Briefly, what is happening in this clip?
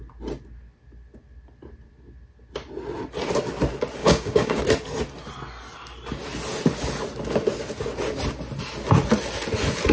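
Cardboard shipping box being opened with a knife.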